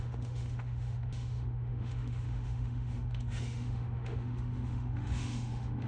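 Hands crushing and squeezing soft dyed gym chalk powder, giving several soft, hissy crumbling rustles that are strongest about one and a half seconds in, around three seconds and around five and a half seconds. A steady low hum runs underneath.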